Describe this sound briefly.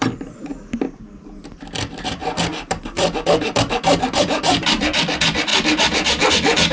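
A bare hacksaw blade, held in the hand without a frame, saws a small GoPro mount piece in fast back-and-forth strokes. It starts with a few scattered strokes.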